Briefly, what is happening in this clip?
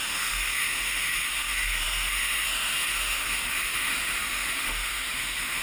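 Wind rushing over the microphone of a drift trike speeding down an asphalt road, along with the steady hiss of its wheels on the pavement.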